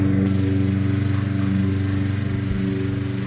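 A small engine running steadily at a constant speed, with a hum and a hiss; it cuts off suddenly at the end.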